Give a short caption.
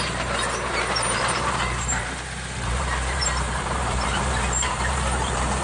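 Diesel engine of heavy earthmoving equipment running steadily.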